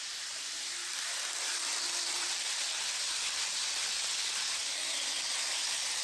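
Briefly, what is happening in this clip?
HO scale model trains running on sectional track: a hissing rumble of wheels and motors.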